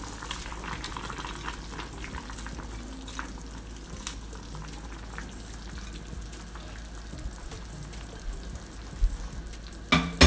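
Sinigang broth simmering in a small stainless saucepan with a faint, steady sizzling crackle and scattered small ticks as shrimp go in, then a short, loud clatter near the end.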